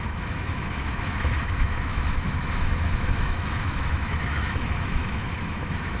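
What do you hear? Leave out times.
Wind rushing over the microphone and a steady low rumble of a fixed-gear track bike rolling around the velodrome track, swelling and easing slightly as it goes.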